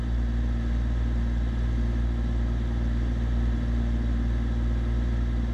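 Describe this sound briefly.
Cessna TU-206D's turbocharged six-cylinder engine and propeller droning steadily in flight, heard from inside the cabin.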